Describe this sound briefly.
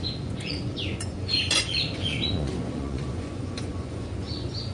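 Metal spoon and fork clinking and scraping against ceramic plates while eating, with a scatter of sharp clinks.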